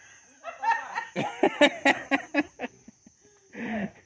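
People chuckling and talking quietly, with crickets keeping up a steady high trill underneath.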